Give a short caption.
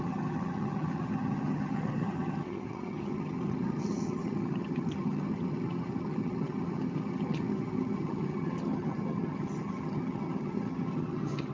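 Tidylife air fryer's fan motor starting up.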